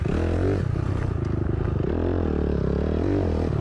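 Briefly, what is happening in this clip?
Dirt bike engine revving up and down over and over while riding.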